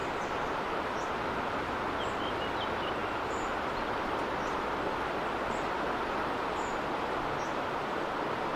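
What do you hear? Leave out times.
Steady rush of a fast river running over riffles.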